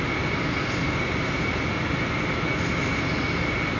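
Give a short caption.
A steady, even droning hum with a thin high whine running through it, like a fan or room machinery.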